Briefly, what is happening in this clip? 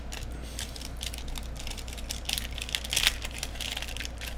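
Foil hockey card pack wrapper being pried and torn open by hand: a long run of irregular sharp crinkling and crackling as the stiff wrapper resists.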